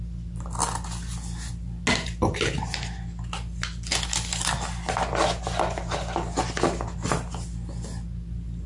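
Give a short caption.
Packaging being handled and unwrapped.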